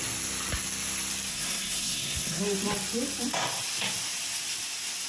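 Fish fillets sizzling steadily on a hot electric raclette grill plate, with a few short clicks, the sharpest about halfway through.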